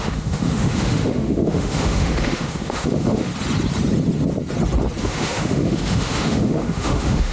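Skis hissing and scraping through coarse spring snow in a string of quick turns, swelling about once a second. Heavy wind noise on the microphone from the skier's speed runs underneath.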